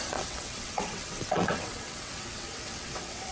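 Shredded beef frying in a nonstick skillet with a steady sizzle while the remaining liquid is cooked off, and a wooden spatula scraping and knocking against the pan several times, loudest about one and a half seconds in.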